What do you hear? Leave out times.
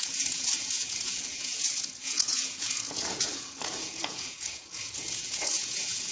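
Drumstick leaves and chana dal being roasted and stirred with a wooden spatula in a clay pot.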